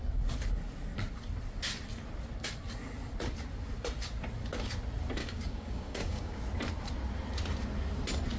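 Footsteps on stone steps, short taps at an even walking pace of about one and a half a second, over a low steady rumble.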